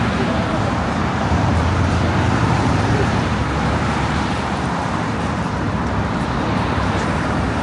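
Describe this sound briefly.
Road traffic noise: a steady low rumble of vehicles, with indistinct voices.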